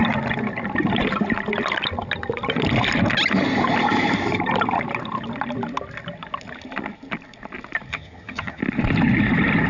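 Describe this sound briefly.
Muffled underwater water noise around a swimming spearfisher, rising and falling in several surges with quieter stretches between.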